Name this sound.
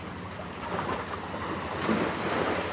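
sea waves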